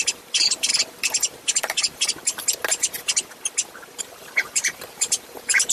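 Quick scratchy strokes of a pencil on paper, in short runs, with two sharp clicks about one and a half and two and a half seconds in.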